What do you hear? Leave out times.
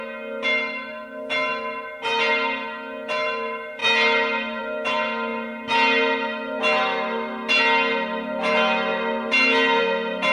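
Several church bells ringing together in a full peal.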